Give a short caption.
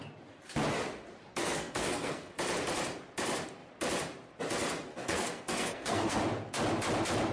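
Kalashnikov-type assault rifle firing repeatedly at close range inside a room, in rapid single shots and short bursts with brief pauses. Each report is loud and rings off the walls.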